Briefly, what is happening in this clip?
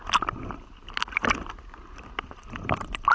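Water gurgling and sloshing against an underwater action camera's waterproof housing as a spearfisher swims and dives, with irregular knocks and clicks.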